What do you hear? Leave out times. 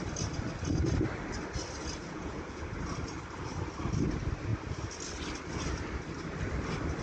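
Old Goša Zaes-z railway tank wagons rolling slowly past, wheels clattering on the rails and growing steadily louder as they come alongside.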